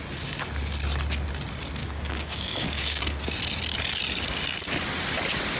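Footsteps and rustling through dry grass and brush, with irregular crackles and crinkles, over a low rumble that comes and goes.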